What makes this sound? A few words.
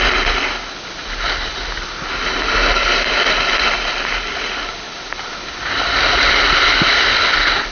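snowboard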